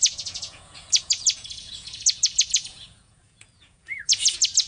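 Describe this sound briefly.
Bar-winged prinia (ciblek) singing hard.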